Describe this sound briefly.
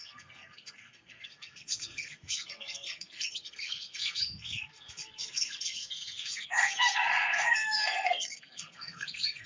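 Budgerigars chirping and chattering continuously in a dense run of short, high chirps.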